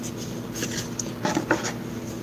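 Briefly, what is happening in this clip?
Pokémon trading cards handled and slid across a playmat.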